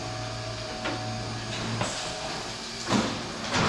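DeLaval milking robot running as a cow stands in its stall: a steady mechanical hum with a few clicks, which stops about halfway through, followed by a sharp knock and a short rush of noise near the end.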